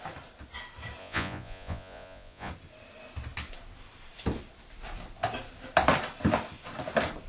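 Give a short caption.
Water-damaged, moisture-rotted bathroom floor being pried and broken up in pieces by hand.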